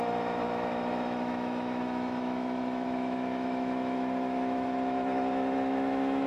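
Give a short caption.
Benelli TNT600i's inline-four engine pulling steadily in gear, its note rising slowly as the bike gathers speed.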